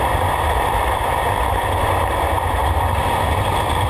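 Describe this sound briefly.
Off-road race vehicle driving on a dirt track, heard from inside the cab: loud, steady engine and road noise.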